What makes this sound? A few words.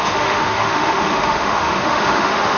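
traffic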